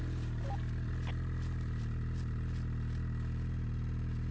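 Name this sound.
snowmobile engine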